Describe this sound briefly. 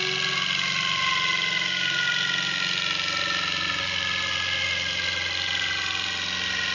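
Drill spinning a square wooden blank through a two-blade dowel cutter, the blades shaving it round into a 1-inch dowel.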